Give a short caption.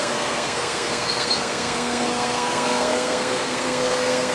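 Distant electric model airplane in flight: the faint, steady hum of its Graupner Speed 600 brushed motor and propeller, its pitch shifting slightly, over an even hiss.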